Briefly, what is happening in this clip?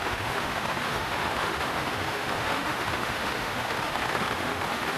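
Steady rain falling, an even, dense hiss of drops with no let-up.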